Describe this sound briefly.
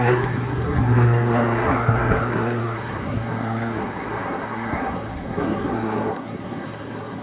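Twin-engine firefighting airplane flying low overhead: a steady propeller-engine drone that fades as the plane moves away.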